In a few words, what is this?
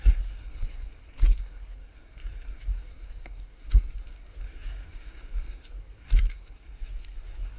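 mountain bike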